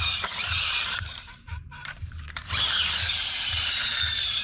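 Friction-powered toy truck's flywheel motor whirring with a gritty, ratchety gear noise as it is rubbed back and forth to wind it up, then, about three seconds in, a whine that falls slowly in pitch as the freed flywheel and wheels spin down.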